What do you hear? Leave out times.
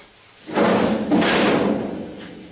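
Irregular sheet-metal clanks and scrapes from a cut-loose old Ford F-100 cab roof being worked free.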